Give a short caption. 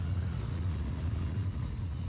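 Motorcycle engine running at low road speed, a steady low hum heard from on board the bike.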